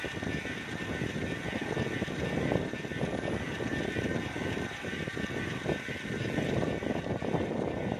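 Wind buffeting a microphone carried on a moving bicycle, a gusty low rumble that rises and falls irregularly, mixed with road noise.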